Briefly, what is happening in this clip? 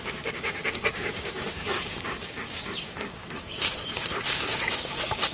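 Dogs panting close by, a German Shepherd and a Rottweiler, with quick rough breaths.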